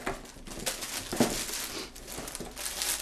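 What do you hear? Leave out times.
Clear plastic wrapping crinkling and rustling as it is handled and pulled off a rolled diamond painting canvas, a continuous crackle with many sharper crinkles.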